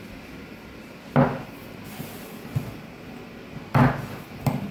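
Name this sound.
kitchen utensils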